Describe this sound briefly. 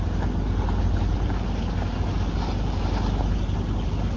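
A small motorboat's engine running, with water noise and wind on the microphone.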